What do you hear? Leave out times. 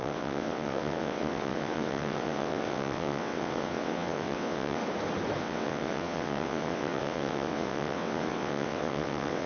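Steady rush of a mountain creek flowing over a small waterfall.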